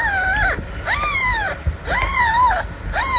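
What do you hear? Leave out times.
Newborn Ragdoll kittens mewing while nursing at their mother at feeding time.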